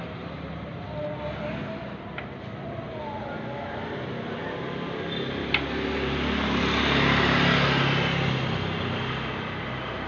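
A motor vehicle passing on the street, growing louder to a peak about seven and a half seconds in and then fading. A single sharp click sounds just before the peak.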